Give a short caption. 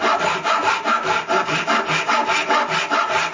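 Japanese pull saw cutting wood, trimming protruding board ends flush.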